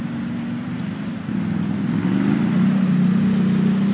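Quad bike engine running hard under load as it churns through deep mud, its note getting louder and wavering in pitch about one and a half seconds in.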